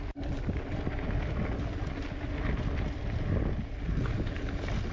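Wind noise buffeting an action camera's microphone, mixed with the rolling noise of mountain bike tyres on a gravel and rock track. The sound drops out for an instant about a third of a second in.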